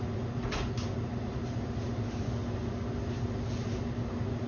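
Steady mechanical hum of commercial restaurant kitchen equipment, with a faint click at the start and another about half a second in.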